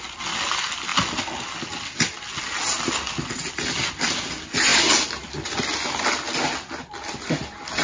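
Rustling and crinkling of packaging: a thin clear plastic tray being shaken and paper wrapping being pulled off a box, with a louder burst of crinkling about four and a half seconds in.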